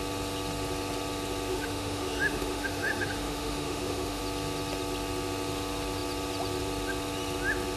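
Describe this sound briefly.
A steady electrical hum.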